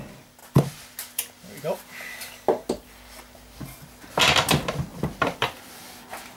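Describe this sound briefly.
Hand saw cutting through a wooden batten in quick back-and-forth strokes, in two runs, one for each piece cut off.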